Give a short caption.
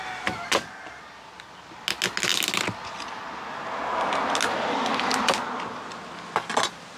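Kitchen knife cutting through cooked lobster tail shells on a plastic cutting board: sharp clicks and cracks of the blade through the shell and against the board.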